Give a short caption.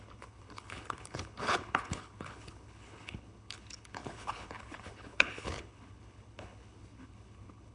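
Small plastic items handled over a plastic bowl: irregular clicks, taps and rattles, including a plastic case of small beads being opened and rattled. They come in scattered bursts with quiet stretches between.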